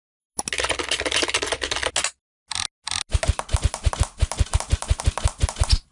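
Computer keyboard typing: a fast, dense burst of keystrokes about half a second in, then after a short pause a longer run of separate, evenly spaced key clicks, about five a second, each with a low thud under it.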